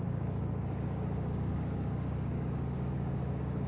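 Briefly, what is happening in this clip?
1992 Harley-Davidson Heritage Softail Classic's 1340 cc Evolution V-twin running steadily under way, its pitch shifting only slightly with small throttle changes.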